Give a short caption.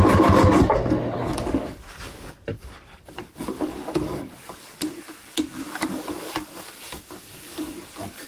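Sewing machine stitching free-motion quilting at a steady speed: rapid, even needle strokes over a motor hum.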